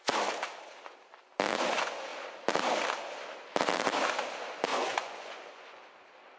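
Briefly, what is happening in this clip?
Daytime aerial fireworks.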